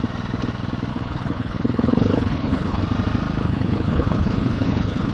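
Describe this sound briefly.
Single-cylinder engine of a KTM enduro motorcycle under way on a gravel track, its pitch rising and falling with the throttle.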